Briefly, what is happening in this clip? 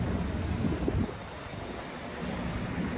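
Busy city street.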